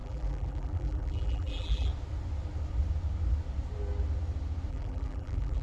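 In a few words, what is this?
background rumble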